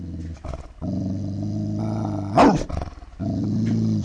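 Security deterrent noise from a surveillance loudspeaker: a loud, low, buzzing growl in stretches broken by short gaps, with a sharp squeal that glides down and back up about two and a half seconds in, the loudest moment; it cuts off abruptly near the end.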